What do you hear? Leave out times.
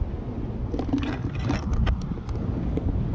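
Wind buffeting the microphone as a steady low rumble.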